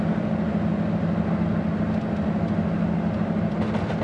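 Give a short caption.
Wood chipper's Ford six-cylinder gas engine running steadily at working speed with the chipper drum turning.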